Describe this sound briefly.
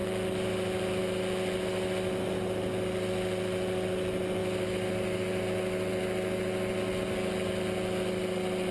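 Powered parachute's engine and propeller running steadily in flight, over a steady rush of air.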